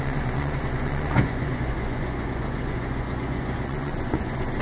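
Vehicle engine idling steadily, heard from inside a car, with one sharp click about a second in.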